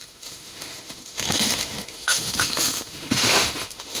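Dry roots, twigs and leaf litter crackling and rustling as a hand pulls at them, in a few short scrapes with sharp clicks. The loudest click comes a little past two seconds in.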